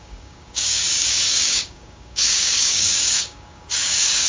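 Aerosol shellac being sprayed onto a cello's wooden rib: two quick short puffs, then three hissing sprays of about a second each with brief pauses between.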